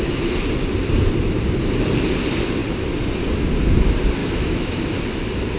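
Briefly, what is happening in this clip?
Wind rumbling steadily on the microphone over the wash of sea waves breaking against the rocks at the foot of the cliff.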